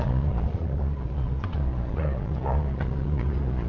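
Wind and handling rumble on a phone microphone carried by a runner on the move, with a few short sharp calls about two seconds in and scattered ticks of footfalls.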